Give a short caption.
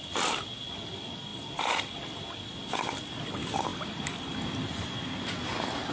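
Water sloshing and splashing as a man and a dog swim and wade in a pond.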